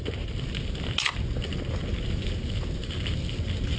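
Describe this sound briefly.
A mountain bike rolling down a dirt singletrack, its tyres crunching over gravel and leaves with a steady low rumble and rattle, picked up by a camera on the handlebars.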